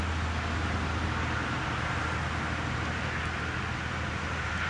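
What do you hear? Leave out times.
Road traffic on the bridge overhead.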